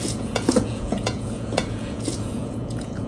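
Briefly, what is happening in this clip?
Hand mixing rice on a ceramic plate: fingers scraping and pressing the rice.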